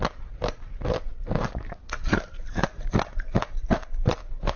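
Shaved ice coated in passion fruit pulp being chewed, a steady run of crisp crunches at about three a second.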